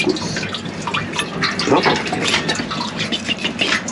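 Tap water running and dripping into a kitchen sink as a freshly caught trout is rinsed clean of sand, with irregular small clicks and taps throughout.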